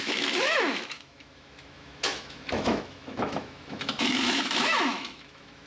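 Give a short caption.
Power tool spinning out the 231J transfer case's case-half bolts in four short bursts.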